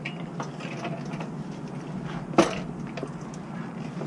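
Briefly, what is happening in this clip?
Scattered clinks and clatters of small hard objects being handled on a garage floor.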